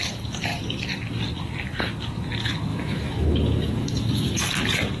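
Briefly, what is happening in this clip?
Dog eating slices of bread topped with fried egg: irregular biting and crunching chews.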